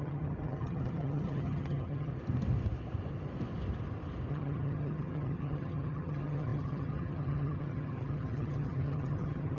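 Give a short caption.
Car driving on a highway, heard from inside the cabin: a steady low rumble of tyres and engine.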